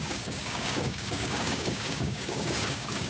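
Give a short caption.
Trading cards and empty foil pack wrappers handled on a tabletop: irregular rustling, sliding and light taps as cards are counted and stacked.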